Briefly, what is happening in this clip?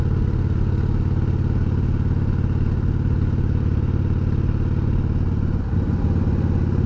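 1988 Harley-Davidson Heritage Softail's V-twin engine running steadily under way with the sidecar rig.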